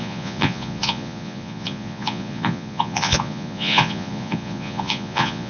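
Irregular clicks and taps of a computer keyboard and mouse, about a dozen scattered strokes with a quick cluster of sharper clicks midway and another near the end.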